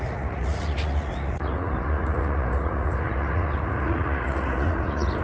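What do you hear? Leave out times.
Steady outdoor ambience: wind rumbling on the microphone with a constant rushing hiss, and a few faint bird chirps.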